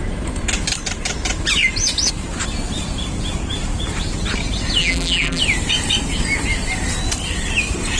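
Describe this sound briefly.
Small birds chirping in a rapid run of short, quick calls.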